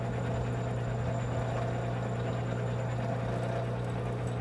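Metal lathe running with a steady hum as a cutting tool turns a spinning cast iron bar.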